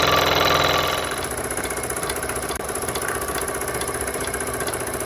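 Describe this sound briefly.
Jensen 25GR toy steam engine running steadily with an even, fast beat.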